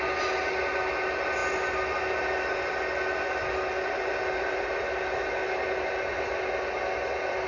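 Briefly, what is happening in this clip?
HO-scale model coal train with Rio Grande diesel locomotives running along the layout track, a steady mechanical hum with a few held tones.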